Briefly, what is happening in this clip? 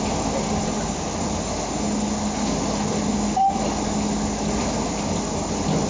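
Dishwasher running its wash cycle: a steady spraying hiss of water with a low motor hum underneath.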